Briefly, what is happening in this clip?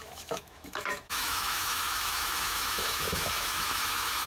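Spoon stirring and scraping in a stainless steel pan of onions, olives and sauce.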